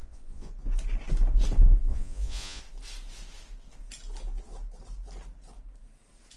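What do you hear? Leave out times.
A cat moving about on a wooden desk and climbing into a wicker basket.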